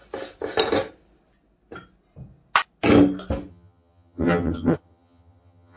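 Metal parts of a manual meat grinder clinking and scraping against a glass plate and each other as the grinder is taken apart. A series of clinks and clatters with a brief ring, the loudest about two and a half and four and a half seconds in.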